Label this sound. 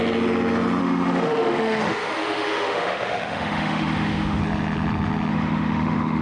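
gyrocopter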